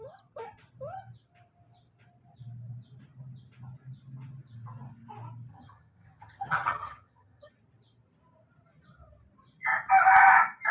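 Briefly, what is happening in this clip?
Infant macaque crying in distress.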